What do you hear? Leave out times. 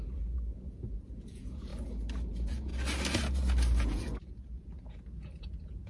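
A person biting into and chewing a hamburger close to the microphone, over a steady low hum.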